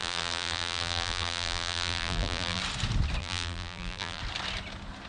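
A bent welded-wire cattle panel scraping and dragging over crinkling plastic sheeting as it is pulled out of a minivan's cargo area. The noise starts at once, is loudest for the first couple of seconds, then eases off.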